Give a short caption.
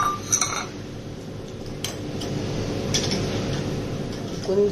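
A steel spoon clinking against stainless-steel kitchen vessels.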